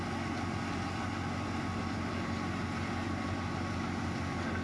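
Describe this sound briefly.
Thresher driven by a New Holland Fiat 480 diesel tractor, running steadily under load as mustard crop is fed in by hand: a continuous heavy engine drone with a steady machine hum.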